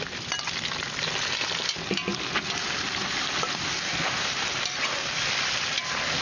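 Diced pork sizzling as it fries in a hot wok, stirred with a ladle that knocks and scrapes against the pan now and then.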